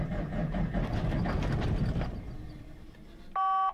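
Starter cranking the 1990 Peterbilt's Cat diesel engine on its first start attempt after sitting all winter, a pulsing rumble for about two and a half seconds that then eases off. Near the end comes a short, loud warning beep.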